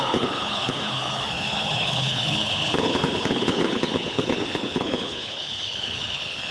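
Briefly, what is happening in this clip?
Fireworks shooting sparks with a steady hiss and dense rapid crackling.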